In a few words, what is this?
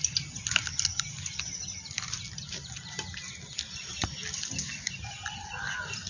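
bird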